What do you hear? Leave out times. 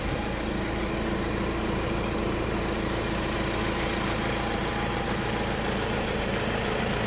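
Ford Transit minibus diesel engine idling steadily.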